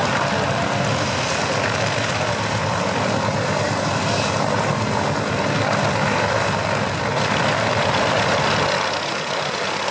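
Yak-52 trainer's nine-cylinder radial engine running steadily at taxi idle, propeller turning. About nine seconds in, the low rumble drops away.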